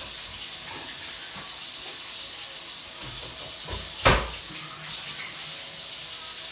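Kitchen tap running into the sink, a steady hiss of water, with a single dull thump about halfway through.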